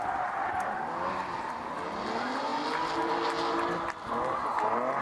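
Drift car's engine revving hard while the car slides sideways, its rear tyres spinning and skidding. The engine note climbs, drops briefly about four seconds in, then climbs again.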